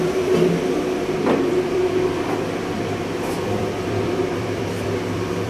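Steady hum of running machinery, a constant low drone with a steady higher tone over it, and a light knock about a second in.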